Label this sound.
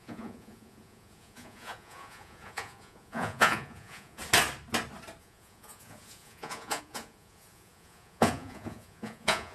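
power tool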